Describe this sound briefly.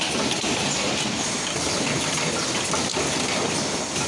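Automated LED bulb assembly machines running on a factory floor: a dense, steady clatter of many small mechanical clicks with a hiss over it.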